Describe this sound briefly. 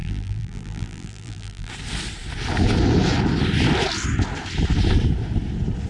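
Wind rushing over the microphone of a moving camera, with a snowboard's edge scraping and hissing on packed snow.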